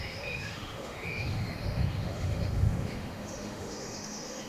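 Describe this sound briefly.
Several small birds singing and chirping, many short high calls and trills over outdoor background noise.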